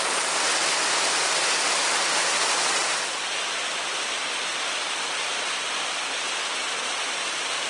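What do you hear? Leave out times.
Water pouring in several cascades over a stone fountain wall into a shallow pool, a steady rushing splash.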